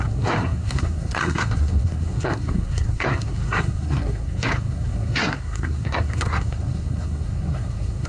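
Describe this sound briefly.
Herring and a cast net being shaken out into a plastic bucket.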